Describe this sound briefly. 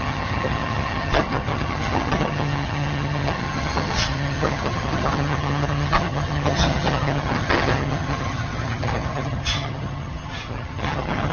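Side-loader garbage truck's diesel engine running steadily, with repeated sharp clanks and knocks as its mechanical arm picks up and empties wheelie bins.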